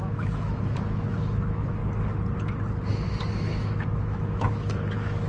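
Boat motor running steadily with a low hum while the boat moves slowly over choppy water.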